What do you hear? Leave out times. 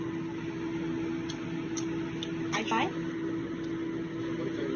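Steady hum of a kitchen appliance fan with one constant low tone, unchanging throughout.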